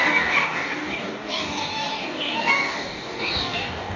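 Children's high-pitched voices calling out several times over the background murmur of a crowd talking in a large hall.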